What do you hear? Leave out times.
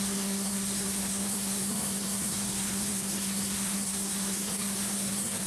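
Bean-sorting and processing machinery running in the plant: a steady, loud hiss with a hum under it.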